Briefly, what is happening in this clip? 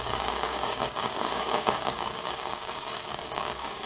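Flux-core wire-feed welder running a bead on steel, the arc crackling steadily.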